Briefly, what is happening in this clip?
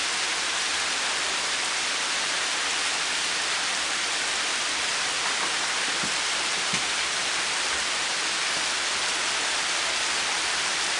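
Heavy rain falling in a forest, a steady even hiss with a few single louder drops landing now and then.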